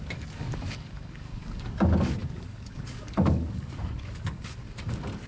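Two heavy thumps of footsteps landing in a moored rowboat, about a second and a half apart, with small knocks and clicks around them. Wind rumbles on the microphone throughout.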